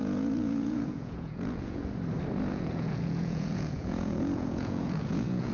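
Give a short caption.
Motocross bike engine revving hard while racing on a dirt track. Its pitch climbs repeatedly and drops back with each gear change and throttle chop.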